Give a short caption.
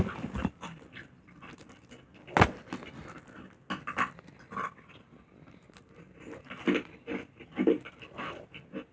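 Pink slime being squeezed and stretched in the hands.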